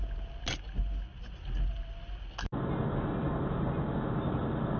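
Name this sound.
vehicle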